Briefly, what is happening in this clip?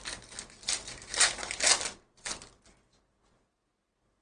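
Trading-card pack's foil wrapper being torn open and crinkled.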